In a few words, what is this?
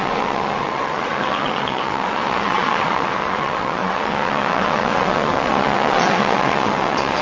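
sewing machine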